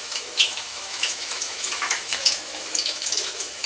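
Vadas frying in hot oil in a kadai over a low flame: a faint sizzle with many small, irregular crackles and pops.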